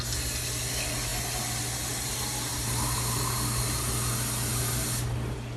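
Kitchen tap running into a pint canning jar, a steady rush of water that shuts off about five seconds in.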